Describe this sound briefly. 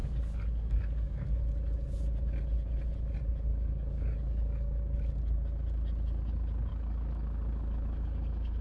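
Car engine and cabin rumble heard from inside the car as it drives slowly over a grass track, a steady low drone with a few light knocks.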